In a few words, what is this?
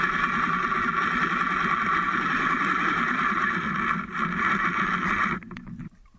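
speargun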